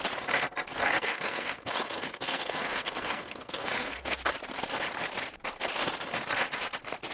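Many small hard plastic bricks and marble-run pieces clattering and clicking onto a wooden tabletop as they are tipped out of their bags, with some plastic-bag rustling.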